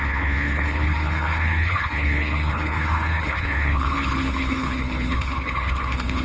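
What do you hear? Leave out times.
Open-cockpit race car engine heard from on board, its pitch repeatedly climbing under acceleration and dropping sharply a few times, over a steady rush of wind and road noise.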